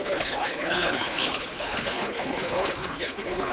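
Voices talking inside a moving vehicle, over the low rumble of its engine and road noise.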